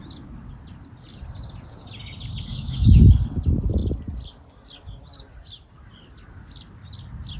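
Small birds chirping, with short high notes scattered throughout and a longer warbling phrase about one and a half to three and a half seconds in. A brief low rumble about three seconds in is the loudest sound.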